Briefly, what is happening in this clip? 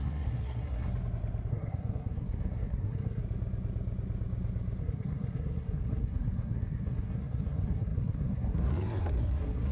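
Harley-Davidson Twin Cam 103 V-twin idling through aftermarket slip-on mufflers, with a steady low lope.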